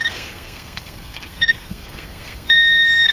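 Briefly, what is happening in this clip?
Handheld metal-detecting pinpointer giving a steady high-pitched beep in three short bursts and one brief blip as it is swept through the dug soil, signalling a metal target close to its tip.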